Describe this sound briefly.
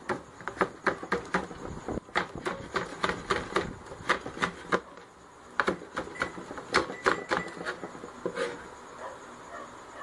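Kitchen knife chopping spring onions on a plastic cutting board.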